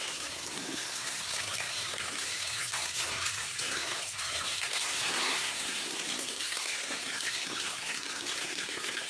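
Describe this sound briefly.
A stream of water pouring steadily into a shallow inflatable pool, with a child splashing in the water.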